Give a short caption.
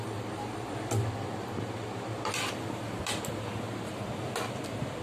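A steel spoon clinking and scraping against a plate and a stainless steel bowl as raw chicken pieces are pushed off the plate into the marinade.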